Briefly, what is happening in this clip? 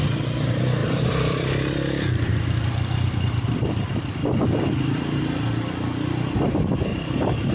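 A motorcycle's engine running steadily while it is ridden along a road.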